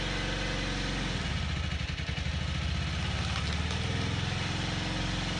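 Small gas engine of a hydraulic log splitter running steadily. About a second in, its note drops and turns rougher as it takes the load of the ram pushing into a log, then settles again near the end.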